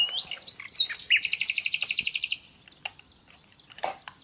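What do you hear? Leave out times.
A small songbird singing.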